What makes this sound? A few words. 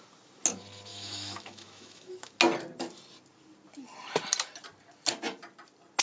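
spot welder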